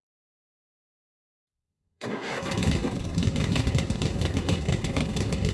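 Truck diesel engine running with a fast, even clatter. It cuts in abruptly after about two seconds of silence.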